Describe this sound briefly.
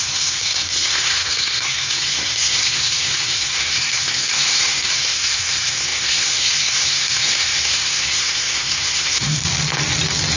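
Salmon pieces sizzling as they fry in oil in a pan.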